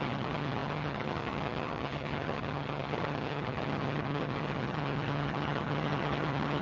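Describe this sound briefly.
Freshly rebuilt BSA A65 Thunderbolt's 650 cc parallel-twin engine running at road speed, its note shifting a little now and then with the throttle. Heavy wind rush and road noise over the microphone largely cover it.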